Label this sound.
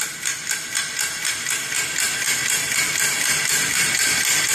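clock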